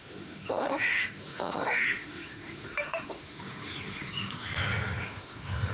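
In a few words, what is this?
crow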